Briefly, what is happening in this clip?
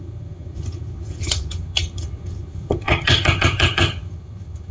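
Handling of a foil trading-card pack and its cards.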